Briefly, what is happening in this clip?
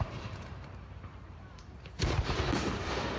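Aerial firework shells bursting with loud, sharp bangs.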